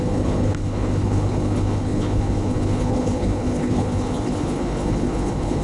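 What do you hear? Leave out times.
Aquarium pump humming steadily, with water trickling and bubbling in the tank.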